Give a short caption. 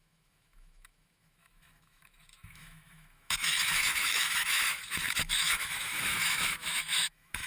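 A hand handling a GoPro camera in its housing and turning it on its mount.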